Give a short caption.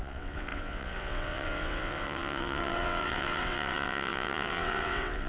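Race truck's V8 engine heard from inside the cockpit, lapping an oval.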